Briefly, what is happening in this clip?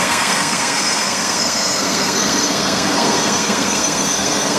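Bombardier CRJ-200's rear-mounted GE CF34 turbofan engines running, a steady jet noise with a high whine.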